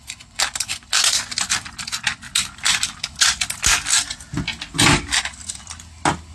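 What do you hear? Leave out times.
Steel split ring and split-ring pliers clicking and clinking against a hard plastic stickbait lure as an assist hook is worked onto the ring.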